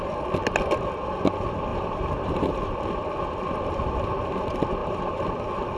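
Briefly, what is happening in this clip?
Wind rushing over a bike-mounted camera's microphone, with road noise, while riding at race speed.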